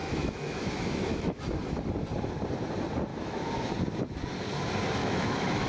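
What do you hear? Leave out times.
Airbus A330-300's Rolls-Royce Trent 700 turbofan engines spooling up for takeoff.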